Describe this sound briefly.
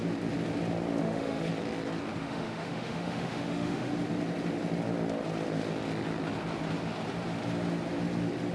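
Engines of cars and motorcycles running steadily as they circle the vertical wooden wall of a well-of-death pit.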